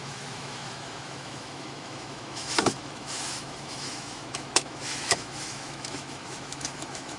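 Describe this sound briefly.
A 1999 Subaru Legacy 2.0i's flat-four boxer engine idling steadily, heard from the cabin.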